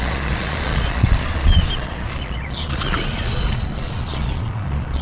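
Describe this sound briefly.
A few faint, short bird chirps over a steady low rumble of wind on the microphone.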